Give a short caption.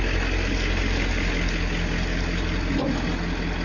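Pickup truck engine running steadily at low speed as it pulls a tandem-axle utility trailer slowly past over rough, rocky ground, easing off a little.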